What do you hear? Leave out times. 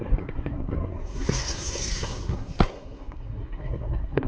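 Many fireworks and firecrackers going off at once, a constant crackle of bangs.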